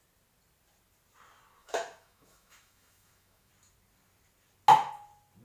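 Two sharp knocks about three seconds apart, the second much louder and ringing briefly; a short vocal sound follows near the end.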